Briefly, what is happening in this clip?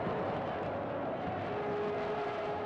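Basketball arena crowd making a loud, steady din of many voices.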